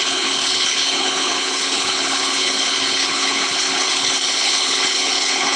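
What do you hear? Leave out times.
Wood lathe motor running with a steady whine while a hand chisel cuts the spinning wooden spindle, adding a hiss of shaving.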